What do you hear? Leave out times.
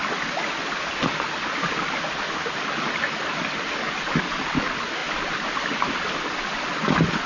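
Shallow rocky creek flowing steadily over stones. A few sharp knocks of footsteps on rocks stand out.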